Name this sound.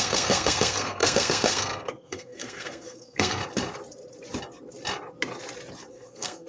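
spoon in bowl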